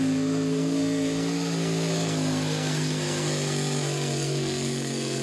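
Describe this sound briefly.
Modified gas pulling truck's engine at full throttle under load, dragging a weight-transfer sled.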